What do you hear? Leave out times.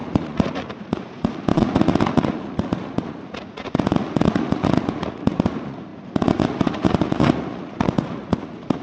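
Fireworks display.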